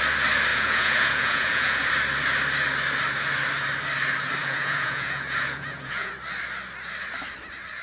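A flock of crows cawing, many calls overlapping into one continuous mass, fading out over the last few seconds.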